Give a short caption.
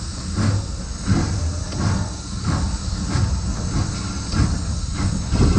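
Nevada Northern No. 40, a 1910 Baldwin 4-6-0 steam locomotive, moving slowly.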